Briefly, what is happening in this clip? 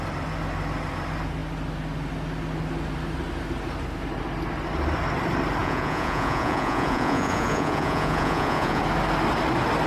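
JR Shikoku 1000 series single diesel railcar pulling away.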